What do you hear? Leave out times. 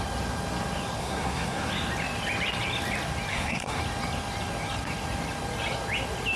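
Birds chirping in short, scattered calls over a faint steady hum, with a few sharp clicks.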